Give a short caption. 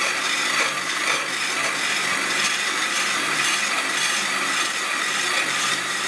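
Ryobi 18-volt cordless drill spinning a blade-sharpener grindstone along the cutting edge of a steel lawn mower blade: a loud, steady grinding of stone on steel over the drill's motor.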